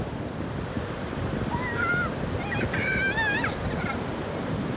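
Surf breaking and washing up onto a sandy beach in a steady rush. A high-pitched voice shouts and squeals a few times about two to three and a half seconds in, louder than the surf.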